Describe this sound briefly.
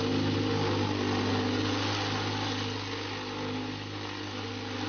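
Chainsaw engine running, its level swelling and easing as it goes.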